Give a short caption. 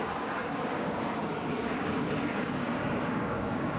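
Jet noise of Avro Vulcan XH558's four Rolls-Royce Olympus turbojets as the delta-wing bomber banks past and away.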